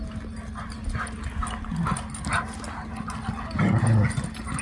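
Two dogs playing: a few short, low vocal sounds (grunts and whimpers) a couple of seconds apart, over faint scuffing of paws on dry ground.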